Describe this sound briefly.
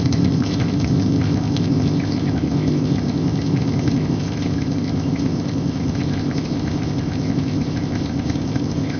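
An aquarium pump runs with a steady electric hum, and water trickles and splashes into the fish tub.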